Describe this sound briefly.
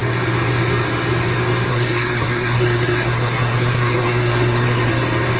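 Homebuilt one-transistor regenerative radio receiver putting out steady static hiss over a low hum.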